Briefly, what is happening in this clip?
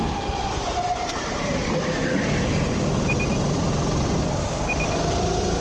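Sodi RT8 kart's engine heard onboard at racing speed, its pitch climbing along each straight and dropping back into each corner, over and over.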